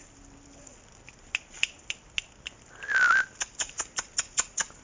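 A short, slightly warbling high whistle about three seconds in, the loudest sound, amid a run of sharp clicks that come faster, about five a second, after it.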